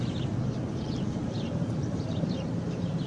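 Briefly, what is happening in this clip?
Outdoor ambience.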